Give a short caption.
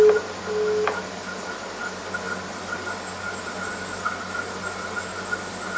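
Diesel locomotive running light (no train behind it) approaching and passing at speed.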